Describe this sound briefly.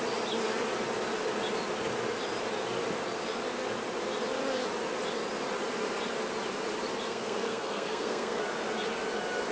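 Honeybees buzzing in a steady, continuous hum, many bees at once.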